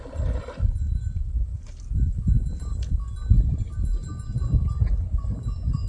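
Water pouring from a jug into a plastic basin stops about half a second in. After that, faint clinking of livestock bells sounds over a low rumble of wind on the microphone.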